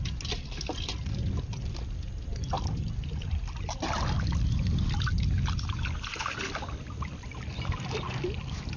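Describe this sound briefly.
River water sloshing and splashing as a man wades chest-deep and hauls up a mesh ring net, with scattered small clicks and knocks and a few louder splashes.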